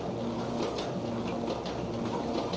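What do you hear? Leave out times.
Two-colour offset printing machine for non-woven bags running.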